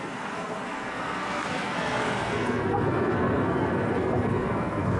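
Car road and engine noise heard from inside the cabin, with some wind noise, growing louder about halfway through as the car picks up speed.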